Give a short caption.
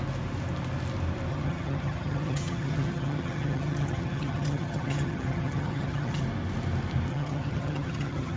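Steady low hum in the background.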